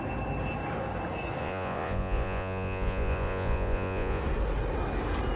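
Small private plane's engine droning steadily in flight.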